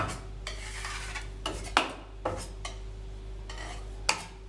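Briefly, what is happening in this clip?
A metal scraper scraping excess melted chocolate off a filled polycarbonate praline mold, knocking against the mold and the rim of the tempering tank in a string of uneven sharp clicks and knocks with scraping between them. A steady low electrical hum runs underneath.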